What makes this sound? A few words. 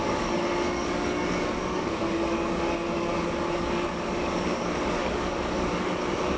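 race car engine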